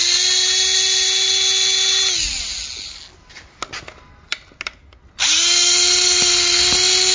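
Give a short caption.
Power drill driving a long Torx T30 extension bit to unscrew the reservoir bracket bolts on a Mercedes M273 engine. It makes four runs of a steady motor whine, each spinning up and winding down.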